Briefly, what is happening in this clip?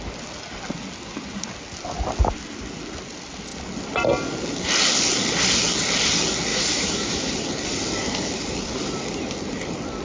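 Curry cooking in a pan: scattered light clicks and knocks of a utensil against the pot, some in quick runs.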